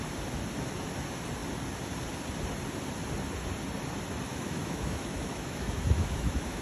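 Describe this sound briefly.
Tall multi-tiered waterfall cascading over rock: a steady, dense rush of falling water. A few brief low rumbles rise out of it.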